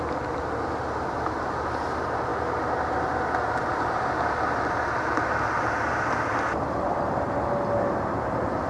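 Steady outdoor ambiance of distant traffic: an even rumble and hiss, with a faint drawn-out tone wavering faintly above it.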